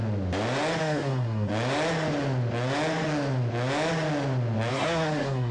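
Honda Civic FD 2.0 VTEC's four-cylinder engine revved hard through a new full stainless-steel exhaust. The revs are held high and drop and climb back again about once a second, as the throttle is lifted and reapplied.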